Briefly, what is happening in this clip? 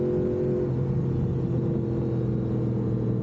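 2015 Yamaha R1's crossplane inline-four engine running as the bike is ridden.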